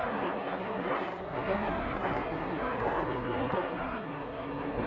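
Steady, loud jet noise from nine BAE Hawk T1 jet trainers, each with a single Adour turbofan, flying overhead in close formation.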